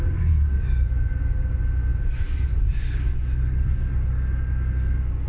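Cabin sound of a 2006 New Flyer D40LFR diesel transit bus under way: the engine and drivetrain running with a steady low rumble and a faint steady high whine. Two brief whooshes of noise come about halfway through.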